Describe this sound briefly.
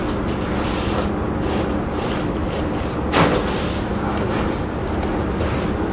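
Two sharp cracks of a chiropractic neck adjustment.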